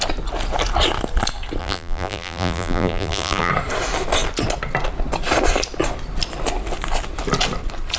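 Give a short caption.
Close-miked eating: biting into and chewing meat from large ribs and tearing it off the bone, with many sharp crunching clicks throughout.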